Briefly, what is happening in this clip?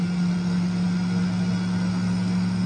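Emco Unimat SL lathe running with a steady hum while a 2 mm twist drill in the tailstock chuck is fed into the spinning workpiece.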